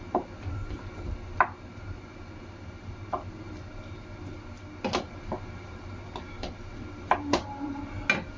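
Wooden spatula knocking and scraping against a nonstick frying pan while stirring frying tomato wedges: about ten irregular knocks, the sharpest about one and a half seconds in and near the end, over a steady low hum.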